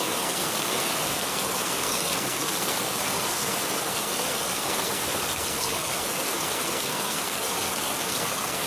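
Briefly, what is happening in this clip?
Steady rain falling, an even hiss without let-up, with a few faint ticks of single drops.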